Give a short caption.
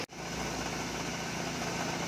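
Small petrol engine driving a portable dry-coffee huller, running steadily under load.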